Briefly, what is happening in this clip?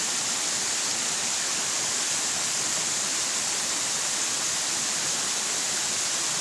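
Shallow, rocky river flowing fast over stones: a steady rushing of water.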